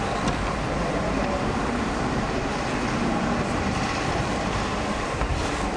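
Steady, fairly loud background noise with a strong low rumble and no distinct events.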